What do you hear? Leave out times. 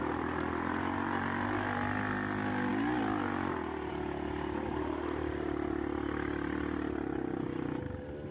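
ATV engine running under load while riding over sand.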